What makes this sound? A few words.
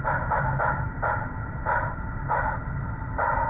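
model train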